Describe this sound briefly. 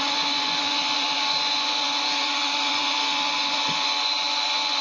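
Dremel rotary tool running with a small cut-off disc, grinding into the thin spring steel of a typewriter mainspring to cut a new slot in its shortened end. A steady whine that dips in pitch several times as the disc is pressed into the metal.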